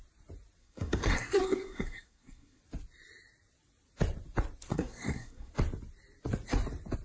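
A kitten pouncing and hopping on a soft bed, making a string of soft, irregular thumps with a short pause about halfway.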